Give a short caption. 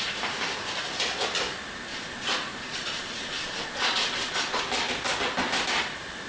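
Palette knife scraping and spreading thick paint across a stretched canvas.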